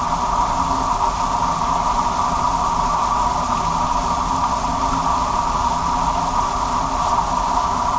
some kind of little dam with water falling down. recorded with small omnis and LOM geophone on the construction of the dam